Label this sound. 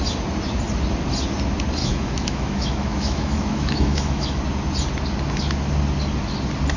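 engine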